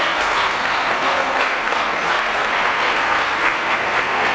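Audience applauding steadily, a dense clapping with no voice over it.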